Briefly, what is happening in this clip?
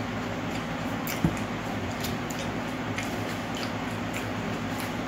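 Eating sounds: quiet scattered clicks of chewing and a plastic fork working in a foam takeout container.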